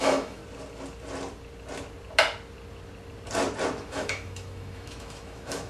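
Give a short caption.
Hand tool and small screws clicking and knocking against a metal carriage plate while parts are fastened.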